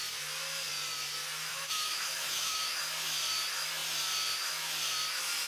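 Angle grinder fitted with a sanding disc running on the cross-cut face of a wooden log slice: a loud hissing rasp over a steady high motor whine that wavers as the pad is pressed and moved over the wood. It cuts off abruptly near the end.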